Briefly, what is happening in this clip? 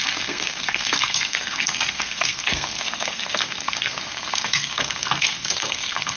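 An egg frying in hot oil in a small frying pan, sizzling with a steady crackle of many small pops.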